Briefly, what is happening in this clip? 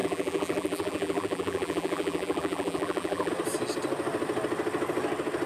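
Multi-head industrial embroidery machine running.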